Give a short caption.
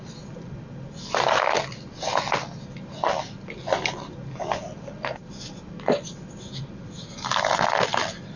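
Pressed baking soda pucks being crushed by hand: crisp crunches in irregular bursts, with short sharp snaps in between.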